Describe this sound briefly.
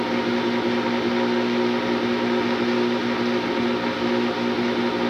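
Draft inducer motor of an old Janitrol gas furnace running with a steady hum and whir. No ignition follows: the furnace's start-up stalls at this stage.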